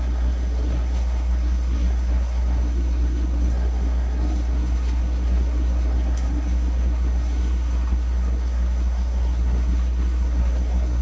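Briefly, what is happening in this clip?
Steady electrical mains hum, a low buzz with a ladder of higher overtones, with a few faint ticks scattered through it.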